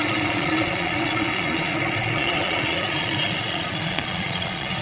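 Toilet tank refilling after a flush: water running steadily from the fill valve into the tank.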